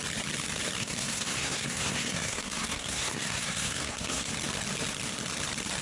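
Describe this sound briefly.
A 200-gram fountain firework burning steadily, a continuous hissing spray with dense crackling.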